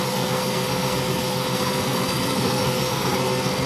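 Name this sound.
lathe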